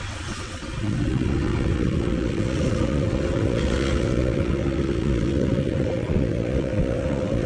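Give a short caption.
Honda Click scooter's engine running under way, a steady drone over dense road noise.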